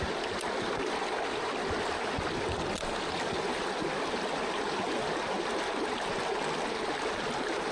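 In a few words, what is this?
creek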